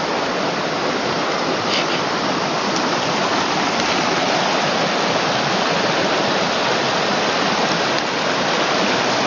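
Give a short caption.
Small mountain creek rushing over rocks in shallow riffles: a steady rush of water.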